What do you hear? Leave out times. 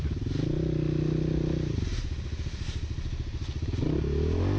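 Four-stroke dirt bike engine ridden close up, its pitch rising and falling again and again as the throttle opens and closes.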